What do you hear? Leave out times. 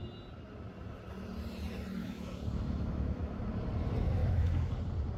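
Heavy diesel machinery engines running.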